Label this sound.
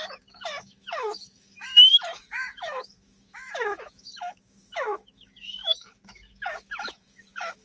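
francolin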